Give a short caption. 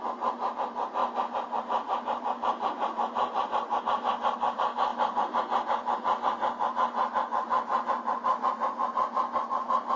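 On30 model steam locomotive's sound decoder chuffing in a fast, even beat through a small speaker.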